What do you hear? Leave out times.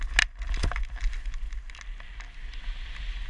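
Wind rumbling on a helmet-mounted camera's microphone while a snowboard slides and scrapes over snow.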